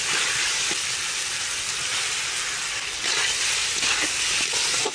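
Food sizzling in hot oil in a cooking pan: a steady frying hiss, with a few short knocks and scrapes in the second half.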